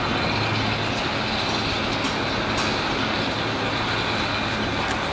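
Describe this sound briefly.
Steady background drone: an even hiss with a low hum underneath that swells and fades slightly.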